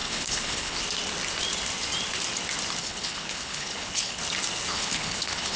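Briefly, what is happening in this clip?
Water dripping and pattering after rain: many scattered drops ticking onto leaves and surfaces over a steady soft hiss.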